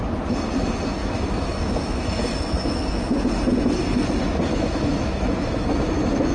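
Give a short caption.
A TGV high-speed trainset rolling slowly past along the platform with its wheels squealing on the rails.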